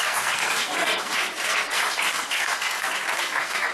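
Audience applauding, a dense patter of many hands clapping at an even level.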